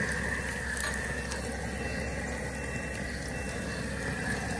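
Steady hiss and rumble of an outdoor propane burner under a pot of oil with chicken frying in it.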